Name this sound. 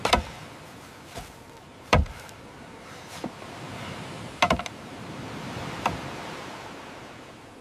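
knocks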